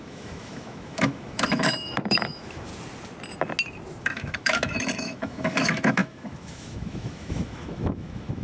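Bolt of a 20 mm Anzio rifle being worked by hand: a run of sharp metal clacks and clinks, some briefly ringing, from about a second in to about six seconds in, as the action is cycled and the rifle reloaded between shots.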